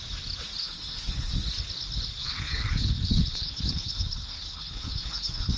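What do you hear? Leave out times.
Autumn insects chirping in a steady pulsing trill.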